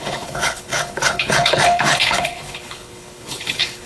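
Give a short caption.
Hand-fitting an in-line air lubricator onto an air compressor's outlet fitting and attaching its plastic bowl: small parts rubbing and scraping.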